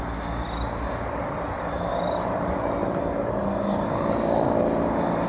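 Bell 412EP twin-turbine helicopter flying past, a steady drone of engines and rotor that swells slightly a little after halfway.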